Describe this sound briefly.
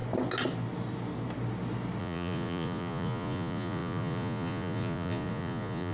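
Handling noise from a screwdriver and a lamp socket.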